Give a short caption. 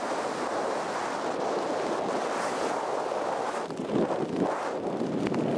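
Airflow buffeting the camera's microphone during a parachute descent under an open canopy.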